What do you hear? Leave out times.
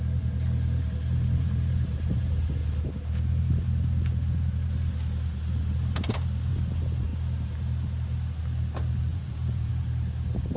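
2010 Corvette Grand Sport's 6.2-litre LS3 V8 idling steadily.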